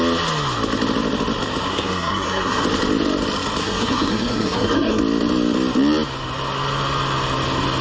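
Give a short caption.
KTM two-stroke enduro dirt bike engine pulling away and accelerating, its pitch repeatedly climbing under throttle and dropping back at each shift or easing off.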